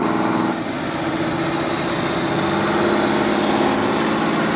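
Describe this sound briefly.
Boat diesel engines running with a steady hum, the engine tone changing abruptly several times.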